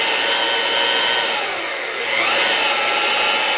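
Milwaukee 4203 magnetic drill's motor switched on and running with a steady whine, on its first test after the control board repair. About one and a half seconds in its pitch dips briefly and then climbs back to full speed.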